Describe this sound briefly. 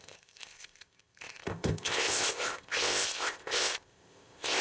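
Hands kneading and pressing slime.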